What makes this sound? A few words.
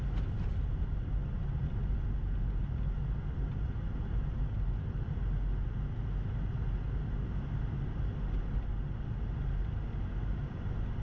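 car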